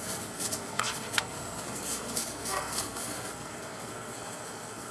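Puppy giving two short yips in quick succession about a second in, then a brief falling whine, during rag play.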